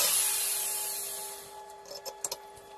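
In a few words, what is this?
drill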